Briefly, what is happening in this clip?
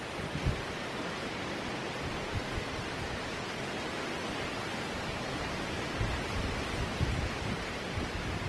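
Shallow river water flowing, a steady rushing hiss.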